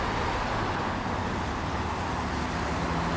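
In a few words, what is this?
road traffic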